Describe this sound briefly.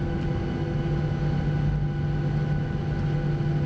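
Jet airliner's engines running at a steady setting, heard inside the cabin: a constant low hum with several held tones over an even rush of noise.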